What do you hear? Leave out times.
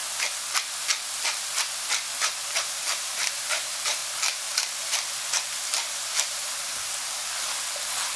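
Diced leek, carrot and button mushrooms sizzling steadily in a stainless steel sauté pan.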